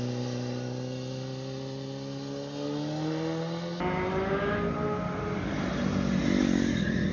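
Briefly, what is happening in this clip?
Motorcycles riding past through a tight bend, their engines dropping in pitch as they pass and climbing again as they accelerate out of the corner.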